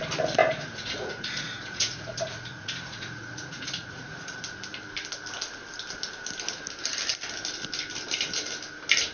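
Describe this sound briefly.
Vaghar (tempering) in a steel pot: mustard seeds popping and spluttering in hot oil, with cumin and garlic sizzling.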